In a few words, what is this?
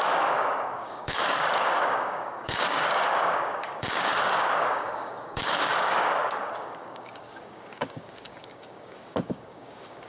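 revolver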